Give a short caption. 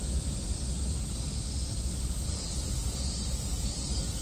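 Outdoor ambience.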